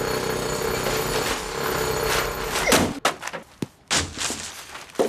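Horror-film soundtrack: a loud, dense din with steady held tones that cuts off suddenly with a hit about two and a half seconds in. A few scattered sharp thuds and knocks follow.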